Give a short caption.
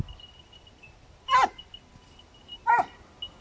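Hunting hounds giving voice on a hare's trail: short, high yelps repeated in irregular volleys of two to five.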